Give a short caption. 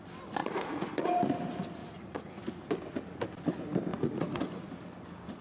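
Tennis rally on an indoor hard court: sharp pops of racquet strikes on the ball and ball bounces.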